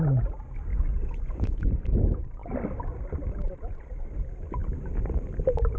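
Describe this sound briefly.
Muffled, continuous rumbling and sloshing of seawater picked up by a camera held underwater, with the high end cut off.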